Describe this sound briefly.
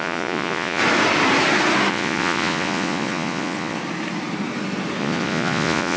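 Road traffic passing.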